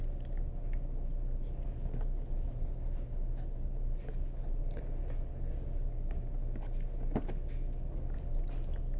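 Damp sphagnum moss being pressed and stuffed into a pot around a plant cutting: soft, irregular crunching and squishing with small crackles, and one sharper click about seven and a half seconds in. A steady low hum runs underneath.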